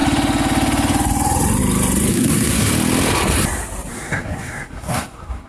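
Honda CB Unicorn 160's single-cylinder engine running with its air filter removed as the motorcycle rides past, the pitch rising as it accelerates. It is loudest about two and a half seconds in, then fades away quickly.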